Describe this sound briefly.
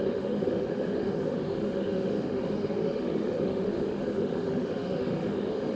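Forge running with a steady, unbroken roar while knife-blade steel is heated for annealing.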